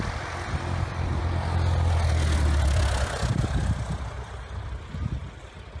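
Single-engine Cessna gliding in low with its engine throttled back to idle: a low engine drone and rushing air swell as it passes close, peak about two seconds in, then fade as it moves away down the strip.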